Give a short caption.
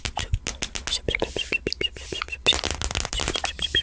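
Close-miked ASMR dry mouth sounds.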